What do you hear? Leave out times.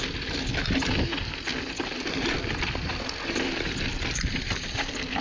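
Mountain bike riding down a rocky scree trail: a continuous grinding rush of tyres over loose stones, broken by frequent sharp rattles and knocks as the bike hits rocks.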